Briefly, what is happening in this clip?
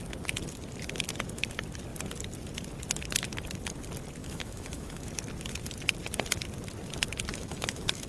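Wood fire burning in a fireplace: frequent sharp, irregular crackles and pops from the burning logs over a steady low rush of flame.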